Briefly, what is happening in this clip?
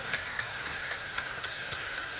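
N-gauge model freight train, Wamu 80000 boxcars behind triple-headed EF66, EF64 and EF65 electric locomotives, running past.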